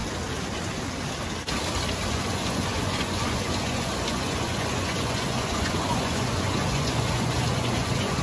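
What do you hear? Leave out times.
Heavy wind-driven rain pouring down in a steady hiss.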